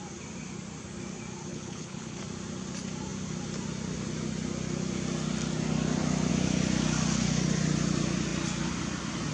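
A motor vehicle's engine running with a steady low hum, swelling to its loudest about two-thirds of the way through and then easing off a little, as if passing by.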